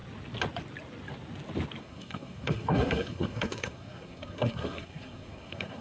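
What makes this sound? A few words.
fishing boat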